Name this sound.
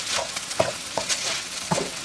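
stir-frying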